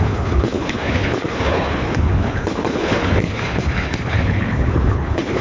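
Fireworks display: aerial shells bursting overhead, a string of sharp bangs and cracks at irregular intervals over a steady background noise.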